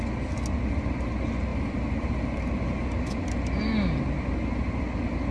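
Steady hum inside a parked car's cabin from the idling engine and air-conditioning fan, with a few light crinkles of a foil wrapper.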